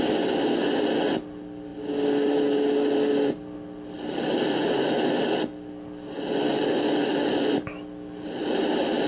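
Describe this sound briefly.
Homemade RDA5807M FM radio receiver giving static hiss between stations.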